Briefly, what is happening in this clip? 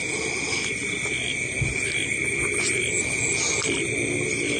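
Night chorus of crickets or similar insects: a steady, high trill with a fast, evenly pulsing chirping above it.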